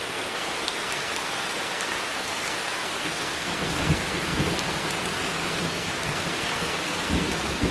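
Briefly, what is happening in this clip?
Steady rain hissing.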